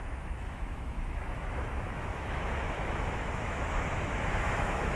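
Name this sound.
ocean waves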